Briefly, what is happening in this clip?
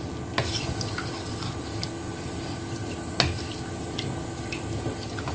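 Pork pieces in a dark vinegar sauce simmering in an aluminium pot and being stirred with a wooden spatula: a steady bubbling and squelching, with scattered light knocks of the spatula against the pot.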